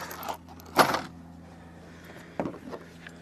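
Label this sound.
metal objects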